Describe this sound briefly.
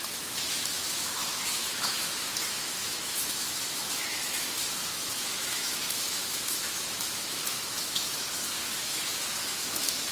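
Water dripping in a cave: irregular drops plink into water, some with a short pitched ring, over a steady hiss.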